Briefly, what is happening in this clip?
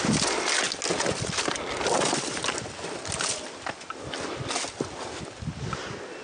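Footsteps through dry scrub brush.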